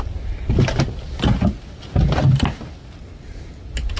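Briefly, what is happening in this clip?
Footsteps crunching and scuffing on grit and broken debris over cracked concrete: an irregular series of short clicks and scrapes, with a low rumble now and then.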